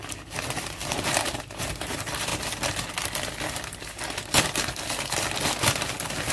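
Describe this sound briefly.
White plastic mailing bag crinkling and rustling in the hands as it is worked open, with irregular crackles throughout.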